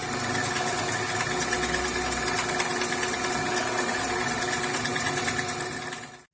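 Drill press running steadily, its bit cutting into the hub of a metal multi-groove V-belt pulley beside the bore to make a keyway. It is a steady motor hum with a few held tones and stops suddenly near the end.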